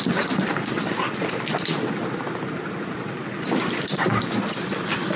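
A pit bull spinning after her tail: a quick, irregular run of clicks and scuffles from her moving about, easing off for a moment partway through before starting again.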